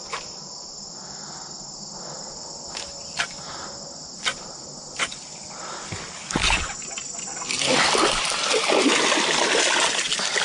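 A hooked fish thrashing and splashing at the water's surface as it is reeled in to the bank, starting about seven and a half seconds in after a single sharp knock. Before that only a steady high chirring of insects, broken by a few scattered sharp ticks.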